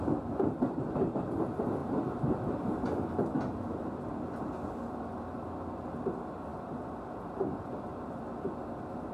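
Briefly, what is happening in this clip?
Seibu 2000 series electric train running, heard from inside the lead car just behind the driver's cab.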